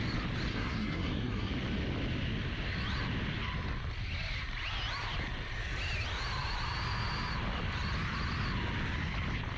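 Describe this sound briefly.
Losi Promoto-MX 1/4-scale RC dirt bike's brushless electric motor whining, rising and falling in pitch as the throttle changes, heard from on board over a steady low rumble.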